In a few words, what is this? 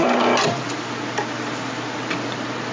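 sewing machine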